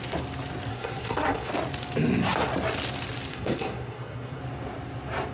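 Thin metal garden stakes clinking and knocking as they are handled: about five separate sharp taps, spaced a second or so apart.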